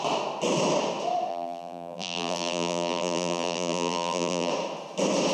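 Bursts of rapid airsoft gunfire, a dense run of sharp cracks and taps echoing around a large warehouse hall, with fresh bursts starting suddenly about a second in, around two seconds in and near the end.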